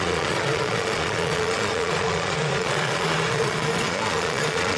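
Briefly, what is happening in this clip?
Farmall M tractor's four-cylinder engine running under load as it pulls a weight-transfer sled, at a steady level with its pitch shifting slightly up and down.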